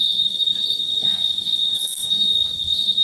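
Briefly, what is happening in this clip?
A steady high-pitched insect trill. A few brief clicks or knocks sound over it.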